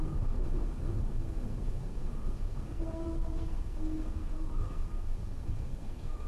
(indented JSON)
{
  "title": "중도 부두 Jung Island disused wharf gusty day March2020",
  "date": "2020-03-21 14:00:00",
  "description": "중도 부두 (中島) Jung Island disused wharf_gusty day_March 2020...a quiet place, small sounds and sounds from a distance are audible....sounds that arrive under their own power or blown on the wind....listening at open areas on the wharf, and cavities (disused ferry interior, cavities in the wharf structure, a clay jar)….in order of appearance…",
  "latitude": "37.88",
  "longitude": "127.70",
  "altitude": "76",
  "timezone": "Asia/Seoul"
}